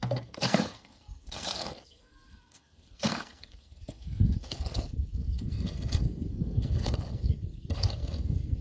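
Short scraping strokes as a cement mix is worked by hand in a plastic bucket. A steady low rumble runs through the second half.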